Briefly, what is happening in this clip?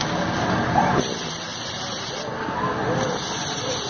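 Aerosol can of chain lube sprayed onto an ATV tire in three short bursts of hiss, with scattered sharp clicks and taps in between.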